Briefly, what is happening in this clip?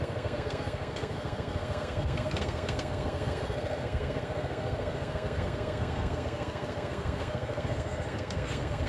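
Road traffic: a steady engine rumble.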